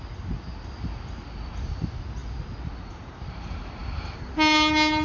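Wind rumbling on the microphone at a railway platform. Near the end an approaching train gives one short horn blast, a single steady note lasting under a second.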